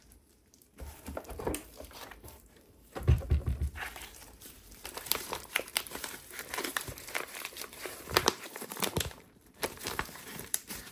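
Embossed plastic vacuum-sealer bag crinkling as gloved hands pick it up and flex it. The crackling starts about half a second in, with a louder rustle partway through, then runs on as irregular crackles.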